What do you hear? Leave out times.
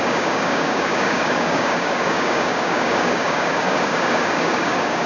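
Steady, even rushing noise of airflow and engines inside a KC-135 tanker in flight.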